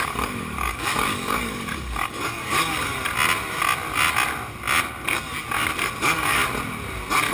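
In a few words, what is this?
motocross bike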